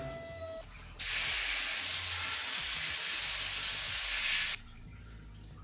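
CNC router's 40,000 RPM ATC spindle whining with a steady high tone as it cuts, stopping about half a second in. Then a loud steady hiss starts suddenly, lasts about three and a half seconds and cuts off.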